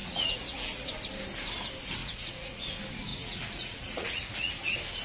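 Birds chirping faintly, scattered short high chirps over quiet outdoor background noise.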